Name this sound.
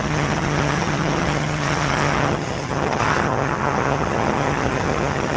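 wind noise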